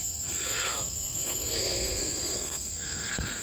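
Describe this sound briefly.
Garden ambience with insects trilling steadily at a high pitch.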